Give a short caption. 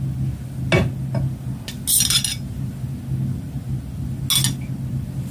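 Stainless steel kitchen tongs clicking and clinking against ceramic dishes a handful of times.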